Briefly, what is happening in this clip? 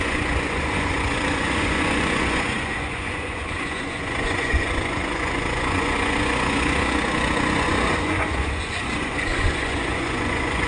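Four-stroke kart engine running hard on track, heard from on board the kart.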